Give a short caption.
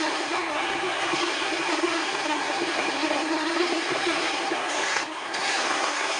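Gouge cutting a spinning maple handle on a small motor-driven mini lathe: a continuous scraping, shaving hiss of wood being cut, with brief breaks in the high hiss where the tool comes off the wood.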